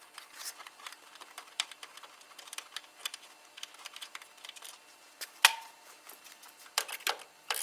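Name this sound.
ratchet wrench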